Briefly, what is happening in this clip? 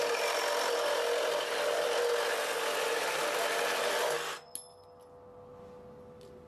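Makita DJR188 18V brushless cordless reciprocating saw cutting through square metal tubing with a metal-cutting blade: a harsh, rasping sawing noise.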